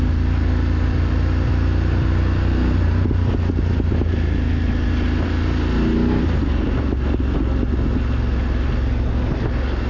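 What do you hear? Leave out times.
BMW F 850 GS Adventure's parallel-twin engine running under way. Its pitch climbs steadily and drops sharply at gear changes.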